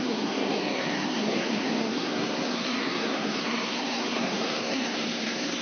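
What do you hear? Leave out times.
Steady hiss of traffic on a wet multi-lane avenue: car tyres running over rain-soaked asphalt, a continuous wash of road noise.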